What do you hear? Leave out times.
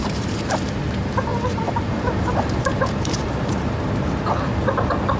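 Backyard chickens clucking softly in short calls as they feed on lettuce, with scattered sharp clicks.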